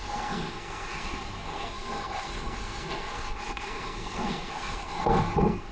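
Steam iron sliding back and forth over a fabric circle, pressing from the right side to fuse the foam backing: faint, soft rubbing, with a faint steady hum underneath.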